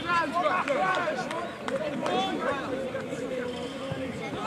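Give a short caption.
Several voices shouting across a rugby pitch, players and touchline calling out in bursts during play.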